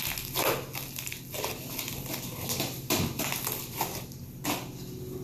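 Fluffy slime being squeezed and stretched by hand, giving soft, irregular crackling with a few sharper clicks.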